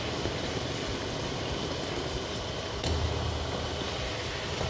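Puffed puri deep-frying in hot oil in a steel kadhai: a steady, faint sizzle, with one sharp clink of the slotted steel spatula against the pan about three seconds in as the puri is turned.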